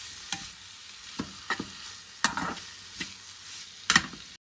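Slotted metal spatula scraping and knocking against a frying pan as shredded chicken and chopped vegetables are stirred and sautéed, over a faint steady sizzle. The strokes come at irregular intervals, the loudest about four seconds in, and the sound cuts out suddenly near the end.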